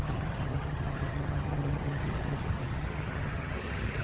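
Outdoor city background: a continuous low rumble of road traffic, with no distinct event standing out.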